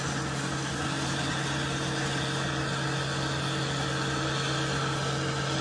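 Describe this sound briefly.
Case International combine harvester running while cutting peas: a steady engine and machinery drone with several held hum tones.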